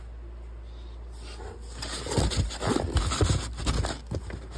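Cardboard box packaging scraping and rustling, with some bumps, as the kit's parts are handled and pulled from the box, starting about one and a half seconds in.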